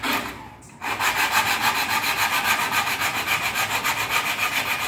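Neck of a plastic soft-drink bottle rubbed back and forth on a sharpening stone in rapid, even scraping strokes, several a second. It starts in earnest about a second in, grinding the neck's end flat.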